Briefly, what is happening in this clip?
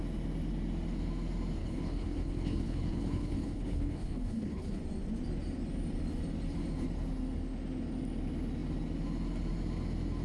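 Alexander Dennis Enviro 200 MMC single-deck bus heard from inside the saloon while under way: a steady engine and drivetrain drone with road noise.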